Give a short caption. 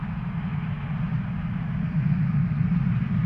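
Class 750 'Brejlovec' diesel-electric locomotive's V12 diesel engine running as it hauls a short freight train. It grows steadily louder as the train approaches.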